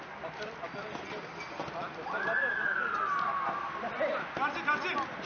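Players shouting on a football pitch over a steady background hubbub. About halfway through one long high call falls in pitch over about two seconds, and near the end several loud shouts overlap as play moves toward goal.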